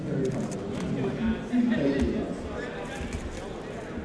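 Indistinct speech with hall background noise, and a few light clicks.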